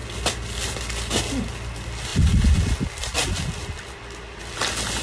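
Crinkling plastic bag being handled, with scattered short crackles and clicks as a piece of shredded squid is taken out. A louder low bump comes about halfway through.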